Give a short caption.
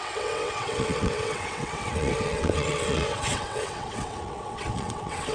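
Huina radio-controlled dump truck's small electric drive motor whining in short stop-and-start bursts as it is driven with a load of soil, with scattered low knocks and thumps from the truck moving over the planks.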